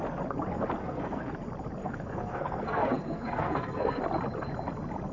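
Muffled underwater churning and bubbling of water stirred by giant otters swimming, a dense crackling swish that swells twice in the second half.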